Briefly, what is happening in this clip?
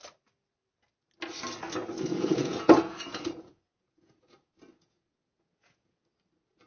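Handling noise from a computer power supply's circuit board and wiring being moved about on a workbench: scattered clicks and rattles.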